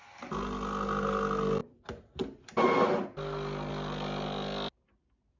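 Espresso machine's pump humming steadily while pulling shots into cups, with a couple of short breaks and a sudden stop about five seconds in.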